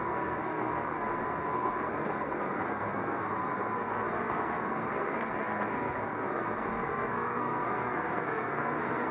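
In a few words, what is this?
snowmobile engine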